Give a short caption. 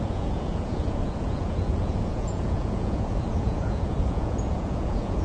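Birds chirping in short bursts over a steady outdoor background noise.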